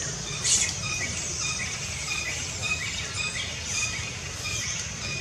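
Outdoor forest ambience: birds making many short chirps, with one louder call about half a second in, over a steady high insect drone and a low hum.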